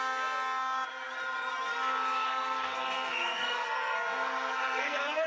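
Rally crowd blowing horns: many steady horn tones sounding together at different pitches, with a wavering higher tone about one and a half seconds in. A voice shouts about four and a half seconds in.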